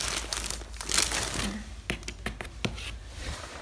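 Plastic shrink-wrap on packaged fabric storage bins crinkling as the bins are handled, strongest in the first two seconds. After that come a few light clicks and taps.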